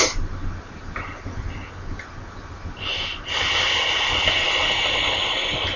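Goon 22 mm dripping atomizer firing during a long draw: a steady hiss of air pulled through the airflow and e-liquid vaporising on the hot coil. It lasts about three seconds and cuts off suddenly near the end, after a brief shorter hiss just before it.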